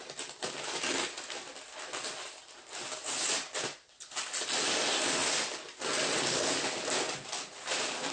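Brown kraft paper wrapping being crinkled and torn open by hand, in several rustling bursts, the loudest about four and a half to five and a half seconds in.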